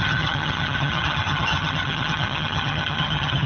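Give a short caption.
Two-wheel walking tractor's single-cylinder diesel engine chugging steadily as it pulls a plough through a flooded rice paddy.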